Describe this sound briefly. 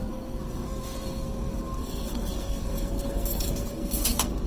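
Cabin noise of a Waratah A set electric passenger train under way: a steady rumble with a traction motor whine slowly rising in pitch as the train gathers speed, and a few light clinks and rattles.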